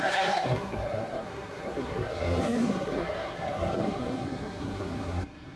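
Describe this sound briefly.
Lamborghini Aventador LP700-4 V12 engine revving loudly as the car drives by, with two loud peaks.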